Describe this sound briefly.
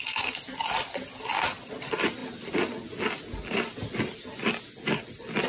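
Crunching of a thick ridged potato chip (Ruffles Double Crunch jalapeño cheddar) being bitten and chewed.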